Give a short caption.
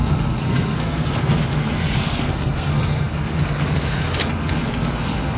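Lada Niva driving over a rough forest track, heard from inside the cabin: a steady low engine drone.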